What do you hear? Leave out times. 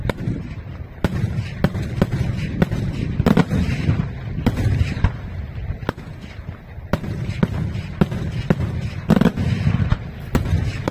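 Daytime fireworks display.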